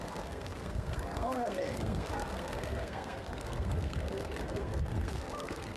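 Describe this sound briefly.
People talking in the background.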